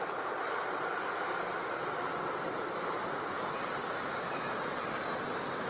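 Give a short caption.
A freight train of car-transport wagons passing on the rails. It starts with a steady high tone that grows louder as it approaches.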